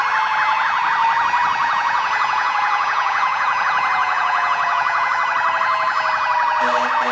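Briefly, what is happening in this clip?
Many police sirens sounding at once, several wails and rapid yelps overlapping and sliding up and down in pitch.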